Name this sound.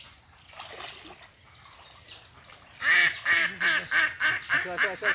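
waterfowl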